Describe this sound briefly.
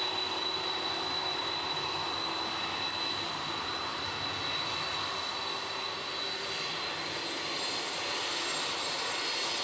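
Boeing 747's four turbofan engines at taxi power as the jet rolls past close by. A loud, steady jet rush is topped by a high-pitched whine that drifts slightly in pitch.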